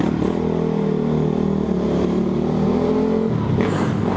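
Dirt bike engine under throttle, which sounds like a big 450, heard from the rider's helmet camera. It holds a steady note, drops in pitch about three and a half seconds in, then revs up again near the end.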